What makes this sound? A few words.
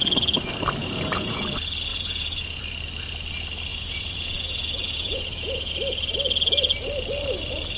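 insects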